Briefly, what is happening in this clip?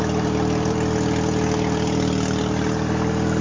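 Riding lawn mower engine running hard as the mower drives through deep water and mud, its note dipping briefly a few times and picking back up, with water sloshing around the wheels.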